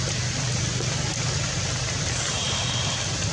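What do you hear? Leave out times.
Steady hiss of rain falling on foliage.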